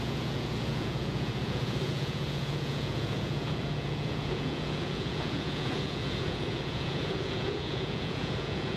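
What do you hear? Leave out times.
Loaded aggregate hopper wagons of a freight train rolling past, their wheels running steadily on the rails.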